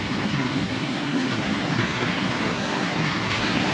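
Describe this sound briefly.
Heavy rain falling steadily on a city street.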